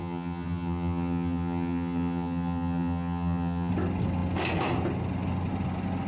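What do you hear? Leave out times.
Komatsu PC200 long-reach excavator's diesel engine running steadily under hydraulic work.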